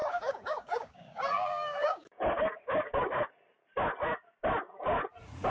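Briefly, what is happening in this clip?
Dogs barking.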